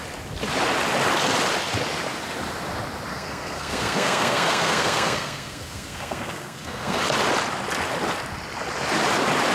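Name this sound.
sea waves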